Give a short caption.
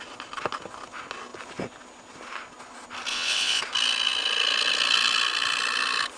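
Pencil lead scratching across paper in hatching strokes for shading. It is faint.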